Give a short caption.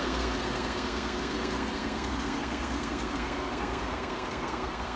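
G-gauge model train running on garden track: a steady gear-and-motor hum with wheels clicking over the rails.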